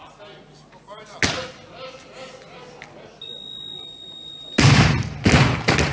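A loaded barbell with bumper plates dropped from overhead onto a weightlifting platform: a loud crash near the end with a second bounce half a second later. It is preceded by a single thud about one and a half seconds in and a steady high beep lasting over a second, the referees' down signal for a completed lift, with audience voices around it.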